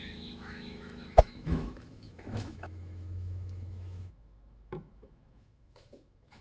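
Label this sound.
refrigerator door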